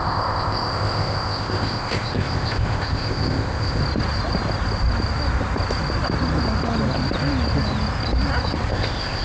Schloßprunn, Riedenburg, Deutschland - An der Burg Prunn
Stimmen. Grillen zirpen. Aussenaufnahme.
Riedenburg, Germany